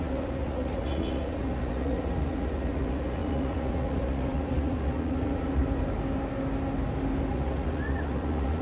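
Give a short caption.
Minibuses idling at a bus station platform: a steady engine hum with a low droning tone that does not change.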